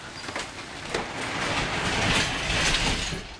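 Hail pelting down: a dense hiss with sharp clicks of single stones striking, swelling louder about halfway through and then fading near the end.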